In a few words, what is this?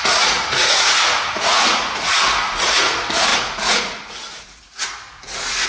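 spatula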